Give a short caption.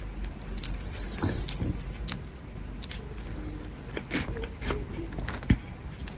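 Budgerigar nibbling a crisp iceberg lettuce leaf with its beak.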